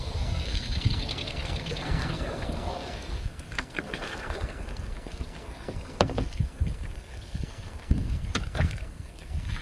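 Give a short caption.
Kayaks being paddled on calm water: paddle blades dipping and splashing and water washing along the hull in irregular strokes, over a low rumble of wind on the microphone.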